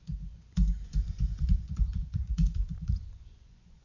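Typing on a computer keyboard: a fast run of keystrokes for about three seconds, thinning out near the end.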